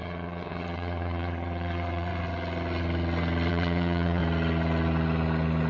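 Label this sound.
propeller plane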